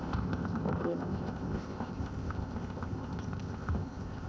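Water trickling and dripping with many small irregular clicks and knocks from a lobster pot being handled, over a steady low hum.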